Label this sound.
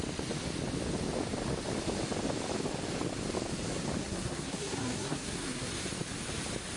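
waterfall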